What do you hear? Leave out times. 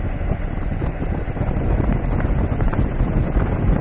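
Steady drone of the T580 model aircraft's motor and rotor, picked up by its onboard camera, with wind rushing over the microphone.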